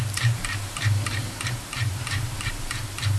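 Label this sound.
clicks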